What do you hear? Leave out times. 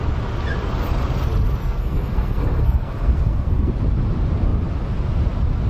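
Slow road traffic passing close by: the engines and tyres of a bus and cars driving over an unpaved, broken road surface make a steady noise, heaviest in the low end.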